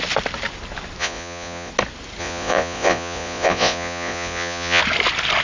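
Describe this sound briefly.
Knife chopping lemongrass stalks on a wooden chopping board: about eight sharp single chops at uneven intervals.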